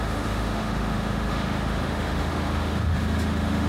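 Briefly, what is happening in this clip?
Steady low hum of construction-site machinery running at a constant speed, with a few faint clicks and one sharp knock late on.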